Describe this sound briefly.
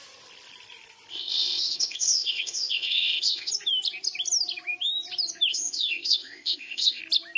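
Young domestic canary singing: a long, unbroken run of fast trills and quick rising and falling whistled notes.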